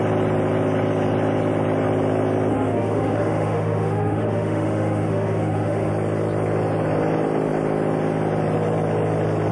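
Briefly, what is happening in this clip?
A steady engine drone.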